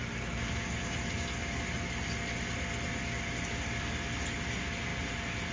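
Steady hum and water rush from a reef aquarium's pumps and circulation, with a thin steady whine that comes in just after the start.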